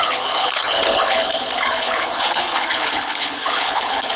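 Hard plastic kit parts being handled: a yellow plastic wheel sprue and a clear plastic part clicking and tapping against each other. The sharpest click comes about three-quarters of a second in, with a few lighter taps after it, over a faint background hum with some wavering tones.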